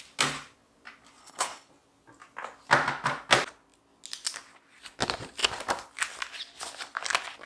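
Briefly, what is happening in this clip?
Notebooks, papers and other small items handled on a wooden table: paper rustling and light knocks as things are picked up, stacked and set down, in irregular bursts.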